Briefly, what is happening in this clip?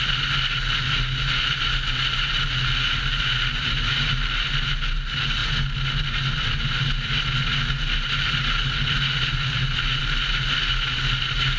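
Car driving at highway speed, a steady engine and road drone with wind noise, picked up by a GoPro mounted on the outside of the car. It holds an even pitch and level with no revving or gear changes.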